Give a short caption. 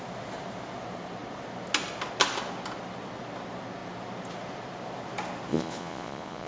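Scattered sharp knocks and clicks of kitchen utensils, about half a dozen.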